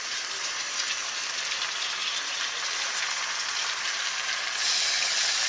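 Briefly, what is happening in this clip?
Raw beef chunks going into hot mustard oil in an aluminium kadai, sizzling.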